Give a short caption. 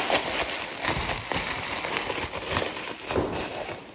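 Rustling and crinkling of packaging as objects are handled on a counter, with scattered light clicks and taps.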